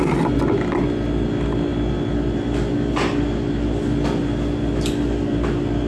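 Handling knocks and rattles as a phone camera is set down and steadied, followed by a few light clicks and footsteps, over a steady electrical hum.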